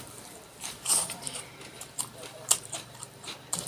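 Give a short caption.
A person chewing mouthfuls of hand-eaten rice and curry close to the microphone, with irregular sharp wet clicks and smacks of the mouth.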